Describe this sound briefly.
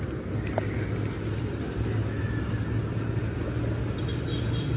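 A steady low motor hum.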